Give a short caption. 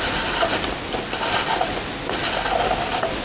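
Small brass Meccano gears and a steel shaft in a model crane's winch mechanism being turned by hand: irregular clicking and rubbing.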